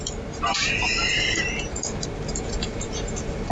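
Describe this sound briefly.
Computer mouse clicking now and then, quietly.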